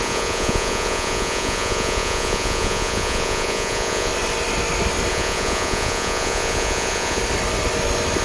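Steady drone of a running fan motor: an even rush of air with a faint fixed hum.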